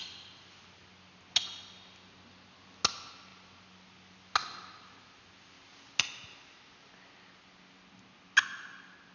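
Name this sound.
footsteps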